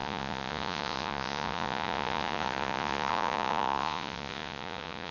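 Double-stack container well cars of a freight train rolling past: a steady rumble and rush of steel wheels on rail, swelling louder for about a second around the middle and then dropping away suddenly.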